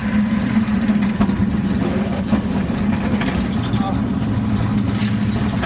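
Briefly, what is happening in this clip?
Bobsled roller coaster ride.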